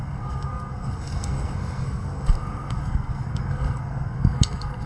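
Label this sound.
golf club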